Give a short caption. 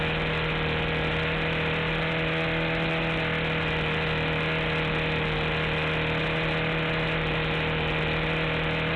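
RC model airplane's engine running steadily in flight, heard from a camera on the plane's landing gear with air rushing past.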